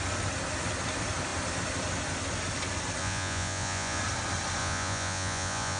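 1965 Pontiac GTO's rebuilt 389 V8 idling steadily, a low, even rumble.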